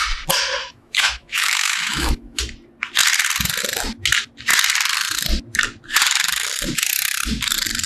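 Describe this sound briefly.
Small magnetic balls clicking as rows are pressed into place.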